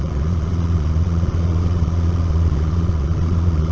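Single-engine piston airplane's engine and propeller running steadily in flight, heard from inside the cabin as an even, loud, low pulsing hum.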